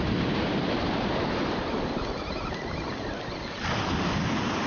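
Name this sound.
sea surf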